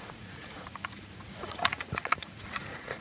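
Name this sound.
handling noise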